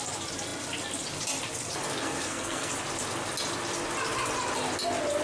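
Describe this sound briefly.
Pieces of fish sizzling steadily as they fry in oil in a pan, with scattered sharp clicks as a metal spatula turns them.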